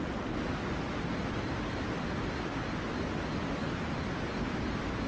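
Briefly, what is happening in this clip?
River water rushing over rocks in a shallow, rocky crossing.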